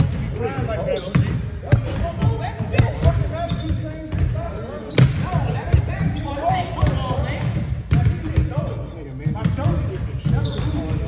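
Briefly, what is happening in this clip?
Basketballs bouncing on a hardwood gym floor, irregular and overlapping as several players dribble at once, with voices talking in the background.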